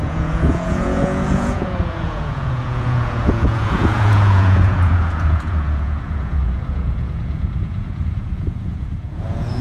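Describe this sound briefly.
Honda Civic EG's B18 inline-four, breathing through a velocity stack intake, revving hard as the car accelerates past.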